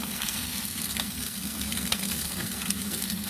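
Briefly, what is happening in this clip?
Salmon fillets searing in a cast iron skillet, with asparagus frying in a pan beside it: a steady sizzle broken by small crackling pops, over a low steady hum.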